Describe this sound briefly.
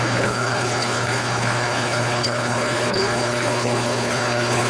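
Steady electrical mains hum, with a few faint short clicks and creaks of saddle tack as a rider swings up onto a horse.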